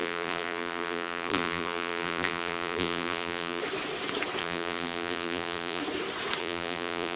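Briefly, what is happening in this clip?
A woodland stream running steadily.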